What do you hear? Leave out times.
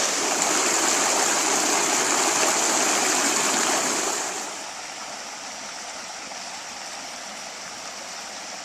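Shallow mountain creek flowing over rocks, a steady rush of water.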